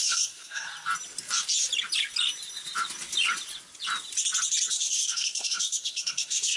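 A flock of budgerigars chattering and chirping. In the second half the chatter becomes a dense, fast run of high notes.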